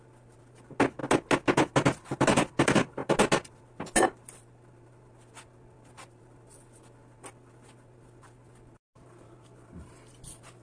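A small hammer tapping a wooden bench rail down onto its round spindles: about a dozen quick sharp taps over two and a half seconds starting about half a second in, one more a moment later, then only faint knocks of the spindles being handled.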